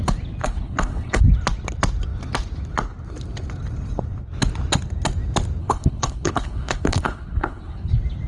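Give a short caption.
Carving axe chopping into a cherry wood spoon blank.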